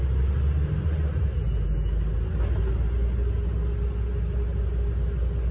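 Scania OmniCity double-decker diesel bus idling at a stop, a steady low rumble with a faint constant hum above it.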